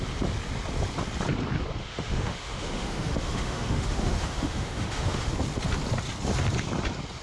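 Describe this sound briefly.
Wind buffeting the microphone over water rushing and splashing along the hull of a Weta trimaran sailing at speed. The noise swells and dips unevenly, with irregular splashes of spray.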